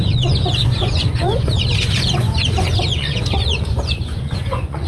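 A flock of young chicks peeping: many short, high, falling cheeps overlapping all through, over a steady low hum.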